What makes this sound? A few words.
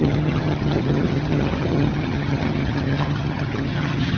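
boat motor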